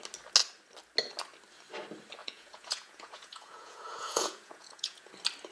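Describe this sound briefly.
Close-up chewing and wet mouth sounds of eating thin pancakes (blini) with strawberry jam: irregular smacks and clicks.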